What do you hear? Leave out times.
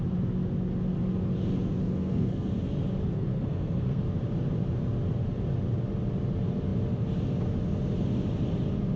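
Hyundai i30 N's 2.0-litre turbocharged four-cylinder pulling in a high gear at well over 170 km/h, heard inside the cabin under heavy wind and tyre noise. The engine note climbs slowly as the car gains speed.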